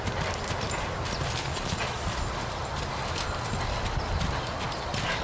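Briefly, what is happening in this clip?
Unshod hooves of a Thoroughbred mare cantering loose on sand footing: irregular dull hoofbeats with scattered sharper clicks over a steady background noise.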